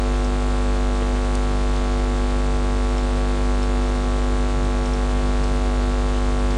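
Steady electrical mains hum on the recording line: a low, unchanging buzz with many overtones.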